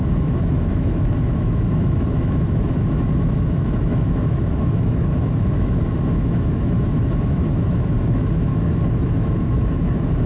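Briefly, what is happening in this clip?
Boeing 737 cabin noise heard from a window seat over the wing in flight: a loud, steady low rumble of jet engines and rushing air, with a faint steady hum running through it.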